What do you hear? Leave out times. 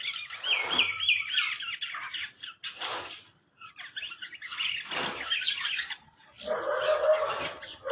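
A mixed aviary of small cage birds chirping and twittering over one another without pause.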